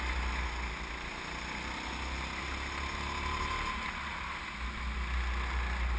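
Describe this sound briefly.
Go-kart engine running under way, its pitch rising and falling as the kart speeds up and slows.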